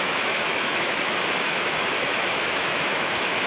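Steady, loud rushing hiss with no breaks.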